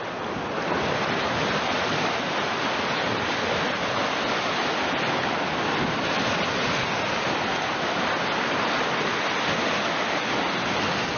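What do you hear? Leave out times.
Ocean surf.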